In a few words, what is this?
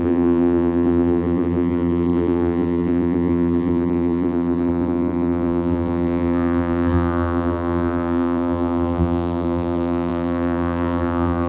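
motor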